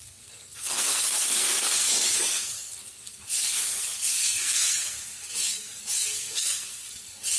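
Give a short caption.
Wheat dosa batter sizzling on a hot dosa tawa as a steel ladle pours it and spreads it outward in circles, in repeated hissing, scraping sweeps.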